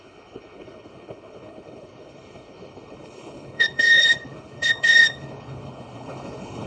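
Manx Electric Railway electric tram sounding its whistle: two short, high blasts about a second apart, midway through. Under them the rumble of the approaching tram's wheels and motors grows steadily louder.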